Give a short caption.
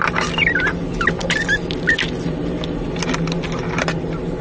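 Irregular small clicks, taps and knocks as wooden toy-kitchen panels and parts are handled and fitted together by hand during assembly, over a faint steady hum.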